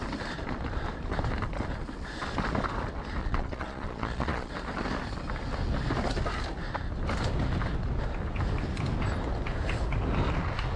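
Mountain bike riding fast down a dirt trail: steady wind rush over the microphone and tyre rumble, with frequent rattling clicks and knocks from the bike over rough ground.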